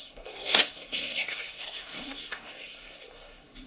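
White cardstock being folded and creased along its score lines by hand: two short paper scrapes in the first second, then a longer soft rubbing of paper on paper.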